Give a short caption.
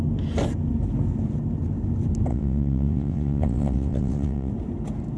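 Car driving slowly, heard from inside the cabin.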